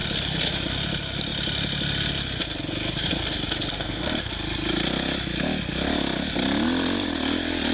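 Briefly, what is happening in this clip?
Dirt bike engine revving up and down as it is ridden over rough singletrack.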